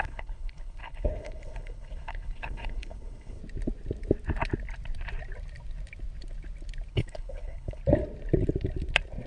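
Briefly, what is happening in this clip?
Underwater sound over a coral reef: scattered sharp clicks and crackles throughout.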